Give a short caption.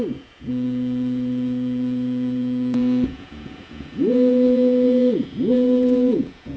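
Bambu Lab A1 3D printer's stepper motors sounding tones during its pre-print calibration. There are several separate runs of tone.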